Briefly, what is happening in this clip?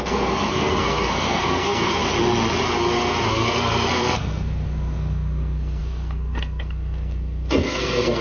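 High-pressure drain jetter's engine running steadily.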